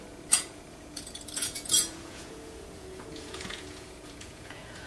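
Light clicks and clinks of detached metal clarinet keys being handled against a cork scraper while the key corks are scraped off. There is a sharp click about half a second in, a cluster of clinks between one and two seconds in, then a few fainter ticks.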